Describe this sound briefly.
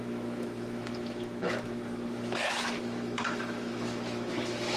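Small clicks and handling noises at a matchbox as the match used to light the birthday candles is put away.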